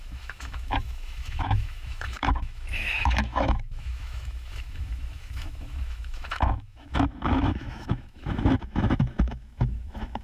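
Footsteps crunching through snow at a walking pace, a little faster and sharper from about two-thirds of the way in, over a low rumble on the microphone.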